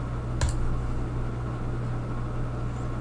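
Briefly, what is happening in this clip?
Typing on a computer keyboard.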